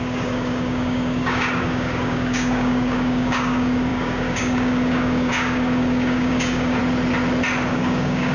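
Skid steer-mounted hydraulic post driver hammering a post, striking about once a second, over the steady running of the skid steer's engine.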